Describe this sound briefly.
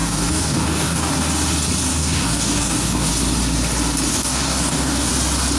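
Kubota combine harvester's diesel engine and threshing machinery running steadily as it cuts ripe rice.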